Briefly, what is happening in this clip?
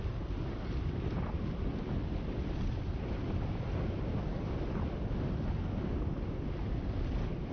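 Wind buffeting an action camera's microphone while riding along a wet city road, a steady low rumble, mixed with road and traffic noise.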